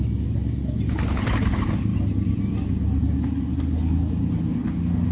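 Birds flushing from the ground: a quick burst of wing flapping about a second in, lasting under a second, over a steady low rumble.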